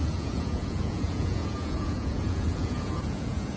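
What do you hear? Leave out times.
Single jersey circular knitting machine with a 30-inch, 12-gauge, 48-feeder cylinder running at about 22 rpm, a steady whirring clatter of needles, cams and yarn feeders.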